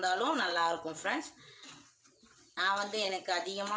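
A woman talking, pausing for about a second and a half in the middle.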